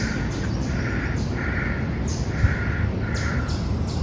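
A crow cawing in a long, even series, about two harsh caws a second, with faint high, falling chirps above and a steady low rush of background noise.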